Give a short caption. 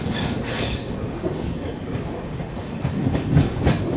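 Double-decker express train running on the rails and picking up speed: a steady rumble of coach wheels with clickety-clack over the rail joints.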